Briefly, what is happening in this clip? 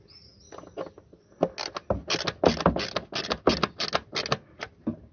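Hand ratchet clicking in fast runs, tightening the hose clamp on the intake air boot over the throttle body.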